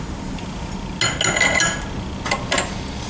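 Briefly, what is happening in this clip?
Hammer striking the top of a length of pipe used as a driver to tap a bearing onto a Motobecane AV7 moped engine part, metal on metal. A few light clicks come first.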